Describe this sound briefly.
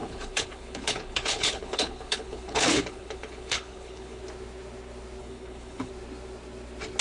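Admiral suitcase record player's freshly cleaned and oiled record changer cycling, its motor humming steadily while the changer mechanism clicks and clacks.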